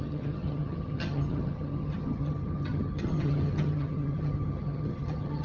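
SEPTA electric commuter train running along the track, heard from the cab: a steady low rumble of wheels on rail with a thin steady high hum over it and a few sharp clicks.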